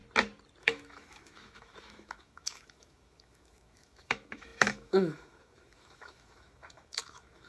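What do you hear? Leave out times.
Close-up eating sounds: wet chewing with irregular crisp crunches and bites, including bites of a whole raw cucumber.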